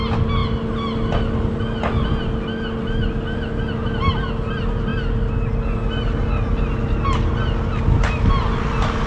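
Whitby swing bridge's drive motors humming steadily as the bridge leaf swings open, with many short bird calls over the hum.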